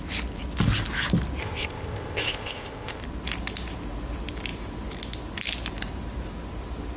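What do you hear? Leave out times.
Handling of a SteelSeries Arctis 5 gaming headset and its moulded plastic packaging tray: scattered plastic clicks, taps and scrapes.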